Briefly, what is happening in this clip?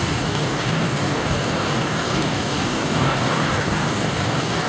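Steady splashing and trickling of water from a small pond fountain, an even rushing hiss with no breaks.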